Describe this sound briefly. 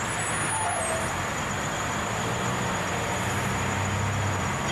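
Road traffic and engines running, a steady vehicle noise.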